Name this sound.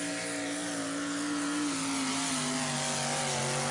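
truck engine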